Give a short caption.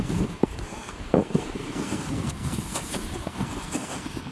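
Packed snow crunching and scraping under a sled-type hand snow pusher, in several short, uneven rasping strokes.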